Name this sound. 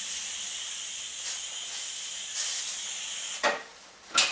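spray can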